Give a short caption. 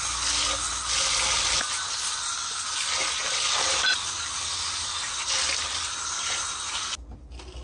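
A few short scrubbing strokes of a toothbrush on a metal saw housing.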